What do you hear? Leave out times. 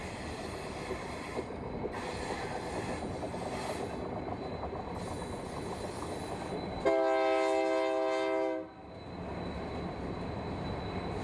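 Union Pacific diesel locomotives hauling a double-stack container train, with a steady rumble of engines and wheels on the rails. A long horn blast.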